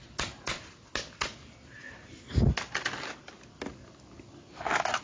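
Plastic toy pistol's trigger and hammer clicking sharply four times, in two quick pairs, followed by a heavier thump, then a short scrape near the end as toy guns are handled on the concrete floor.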